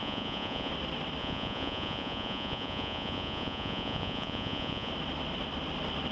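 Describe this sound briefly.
Offshore survey vessel's engines and machinery droning steadily as it passes close by, a constant high whine over a low hum.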